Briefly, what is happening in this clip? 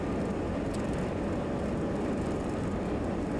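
Steady engine and tyre noise of a moving car, heard from inside the cabin.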